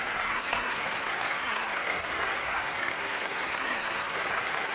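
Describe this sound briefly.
Audience applauding steadily: sustained, even hand-clapping from a large concert audience.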